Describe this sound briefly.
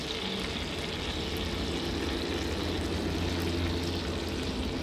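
Chicken breasts in butter sizzling in a hot cast-iron skillet: a steady sizzle with light crackles and a low hum underneath.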